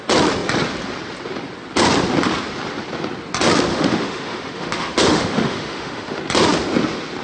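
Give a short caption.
A 1.2-inch 25-shot fireworks cake firing.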